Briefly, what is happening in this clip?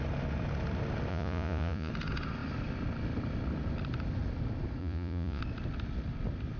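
Wood fire burning, crackling over a low rumble.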